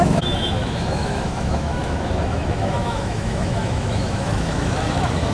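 Street ambience: several people talking indistinctly over the steady rumble of road traffic.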